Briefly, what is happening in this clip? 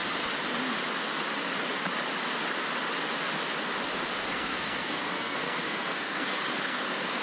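Whitewater rapids rushing steadily, heard close up from a kayak running down the river.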